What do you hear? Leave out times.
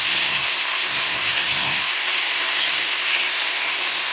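Handheld angle grinder running steadily, its small stone grinding the cutters of a 3/4-pitch chainsaw chain: a continuous high hiss of grinding over a faint steady motor whine.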